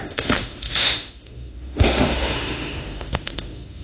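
Handling noise from a phone being picked up and moved: a few sharp clicks and knocks in the first second, a single thud at about two seconds, then faint ticks.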